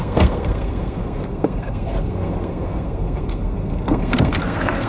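Steady low rumble of a vehicle's cabin, with a sharp click about half a second in and a louder knock near the end.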